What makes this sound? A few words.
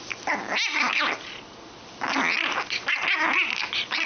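dog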